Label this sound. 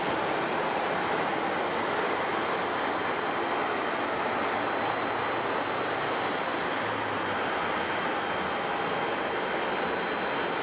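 jet engine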